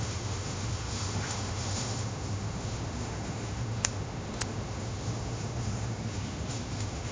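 Outdoor woodland background: a steady low hum under a faint high hiss, with two sharp clicks about four seconds in, half a second apart.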